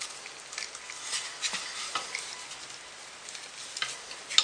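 Light clicks and rustling of small plastic parts and wires being handled as wires are pushed through a Kirby vacuum part, with a sharper click near the end.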